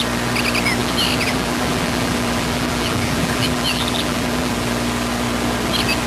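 Short high chirps in a few quick clusters, at the start, around a second in, at about three and a half seconds, and near the end. Underneath is the steady hiss and low hum of a security camera's tape recording.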